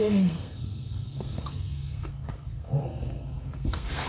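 A short falling vocal sound from a person at the start, then faint handling noise with a few light clicks over a low steady hum as people shift about under a truck.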